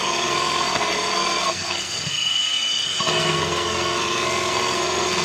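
Cordless drill with a 90-degree right-angle attachment running under load, drilling through aluminum bracket and sheet with a steady whine. The tone shifts between about one and a half and three seconds in. The replacement bit is cutting well, after a dull bit that would not cut.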